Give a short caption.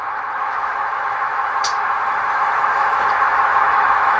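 Steady hissing whir from an HO-scale Roco Beilhack snow blower model as its rotate-body function starts, growing gradually louder.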